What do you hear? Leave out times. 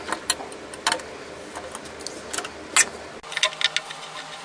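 A few knocks and light clicks as metal and wooden parts are handled on a bandsaw table.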